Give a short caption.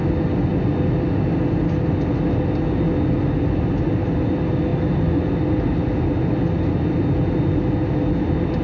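Steady airliner cabin noise heard from a window seat over the wing: a loud, even rumble of engines and airflow with a steady hum, unchanging throughout.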